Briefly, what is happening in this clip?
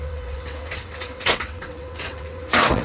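Scattered clicks, knocks and rustling of things being handled while a room is tidied.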